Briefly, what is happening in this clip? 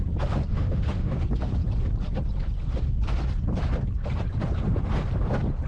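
Strong wind buffeting the microphone in loud, irregular gusts, over the wash of choppy water along a small sailboat's hull under way.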